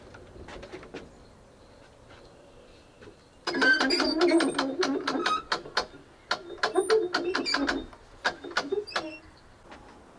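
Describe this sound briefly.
Hand-cranked two-speed winch with its ratchet pawl clicking rapidly as it is cranked, hoisting a log in lifting straps.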